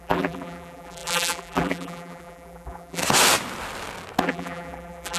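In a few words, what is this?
fireworks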